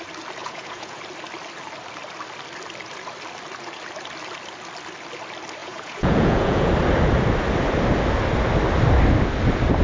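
Trout river water trickling and babbling in the shallows. About two-thirds of the way in, it jumps suddenly to a much louder, deeper rushing noise of the river, with a low rumble that sounds like wind or water buffeting the microphone.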